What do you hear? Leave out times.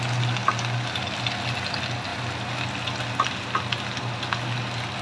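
Potato rounds frying in oil in a pan: a steady gentle sizzle with scattered small pops and crackles, over a steady low hum.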